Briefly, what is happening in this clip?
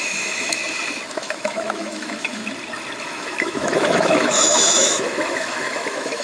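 Scuba diver's regulator breathing underwater: a few slow breaths, each a rush of exhaled bubbles with a short high hiss from the regulator, over a steady watery hiss.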